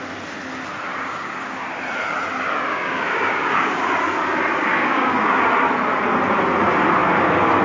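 A formation of nine Aermacchi MB-339 PAN jet trainers flying over, their single Rolls-Royce Viper turbojets building steadily in loudness. From about two seconds in, several whining tones glide downward in pitch as the jets close in.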